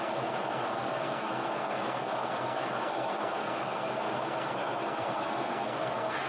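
Steady rush of air and engine noise inside a military jet's cockpit in flight, with a faint low hum under it; the higher hiss thins out about six seconds in.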